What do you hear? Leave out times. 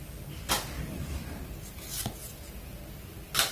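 Pokémon trading cards being slid one at a time from the front of a hand-held stack to the back.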